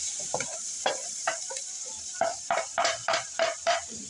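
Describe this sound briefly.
Wooden spatula stirring chopped onions and minced meat in a hot oiled pan: frequent knocks and scrapes against the pan over a steady frying sizzle.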